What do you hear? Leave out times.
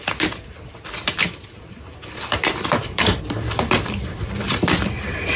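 Tarot cards being handled: scattered crisp flicks and snaps of card stock, about ten in all.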